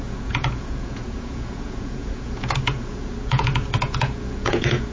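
Mechanical keyboard typing: stock Drop Holy Panda tactile switches in a Tofu60 with a brass plate and MT3 keycaps. A few scattered keystrokes at first, then quicker runs of keystrokes over the last couple of seconds.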